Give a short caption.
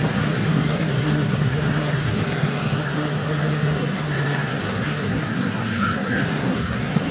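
A steady engine hum holding one unchanging pitch, over a faint wash of outdoor background noise.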